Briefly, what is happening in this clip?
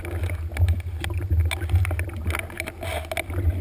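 Muffled underwater rumble and water sloshing picked up through a camera's waterproof housing as it moves through the water on a speargun, with scattered clicks and knocks.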